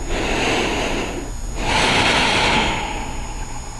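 A person breathing close to the microphone: two slow breaths, the second louder and longer.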